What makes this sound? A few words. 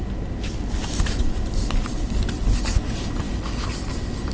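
trading cards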